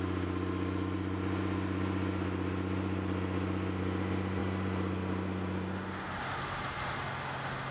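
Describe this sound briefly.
Fendt 512C tractor's diesel engine running steadily under load while pulling a plough, a deep even drone.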